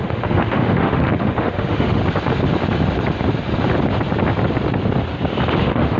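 Wind buffeting the microphone while riding in the open cargo bed of a moving small pickup truck, over the truck's running and road noise.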